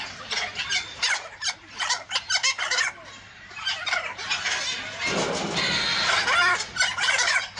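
Blue-and-gold macaws calling: a string of short squawks, with a longer, louder call about five seconds in.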